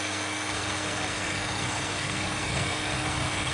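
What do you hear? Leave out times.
Small cordless grinder with a fiber disc running steadily against the aluminum sump cover of a Briggs & Stratton Quantum engine, scrubbing off old gasket material.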